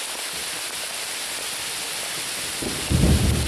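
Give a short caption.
Steady rain falling on a leafy woodland canopy, growing slightly heavier.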